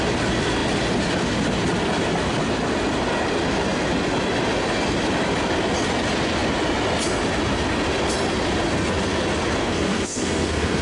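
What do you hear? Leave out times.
Norfolk Southern manifest freight train cars rolling past: a steady loud rumble of steel wheels on the rails, with clickety-clack at the rail joints.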